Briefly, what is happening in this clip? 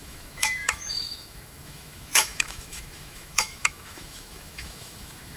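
Cheap shotgun's firing pin snapping on shells that fail to fire.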